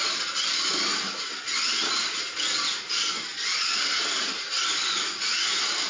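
Mini-Z 1:28-scale front-wheel-drive RC car driving fast: its small electric motor and gears give a high-pitched whine that rises and falls as the throttle is worked, with brief dips as it eases off into corners.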